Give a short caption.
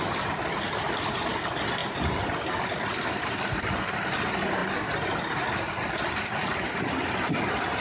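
Water from a mountain stream running over rocks, a steady rushing hiss.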